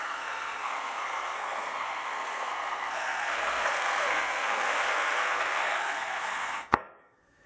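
Plumber's gas torch flame hissing steadily while heating a copper pipe fitting for soldering, growing louder about halfway through. Near the end a sharp click comes and the hiss stops suddenly.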